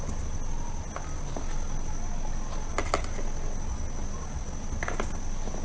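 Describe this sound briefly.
A few computer keyboard key clicks over a steady high-pitched whine and a low background hum.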